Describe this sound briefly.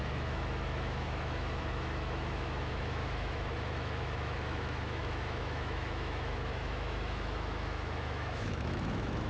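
2020 Hustler FasTrak 54-inch zero-turn mower running steadily at cutting speed, its engine and deck blades going through tall grass.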